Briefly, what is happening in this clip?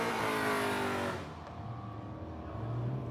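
Mitsubishi 3000GT drag car launching and running down the strip, its engine pitch climbing and breaking as it shifts up through the gears.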